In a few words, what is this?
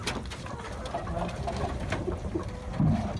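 rooster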